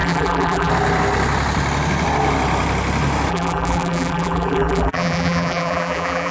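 Ford 4610 tractor's three-cylinder diesel engine running steadily as it tows a heavily loaded firewood trolley. A brief dropout about five seconds in is followed by a slightly different engine sound.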